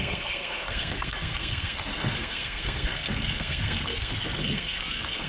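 Wind buffeting the microphone over a steady hiss of open sea around a small boat.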